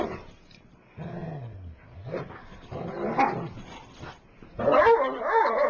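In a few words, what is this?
dog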